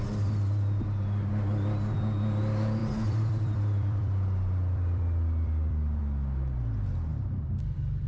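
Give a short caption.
Single-turbo VQ35DE V6 of a G35 coupe heard from inside the cabin, pulling and easing off several times, its revs climbing and dropping.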